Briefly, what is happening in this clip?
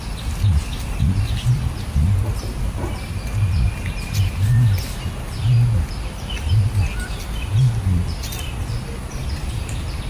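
Birds calling over a steady low background rumble.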